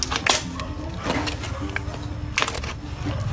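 Thin plastic bottle crackling and giving sharp pops as a pointed stick is jabbed through its wall to punch drainage holes. The loudest pops come just under half a second in and again near two and a half seconds in.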